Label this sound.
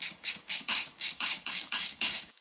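metal clacking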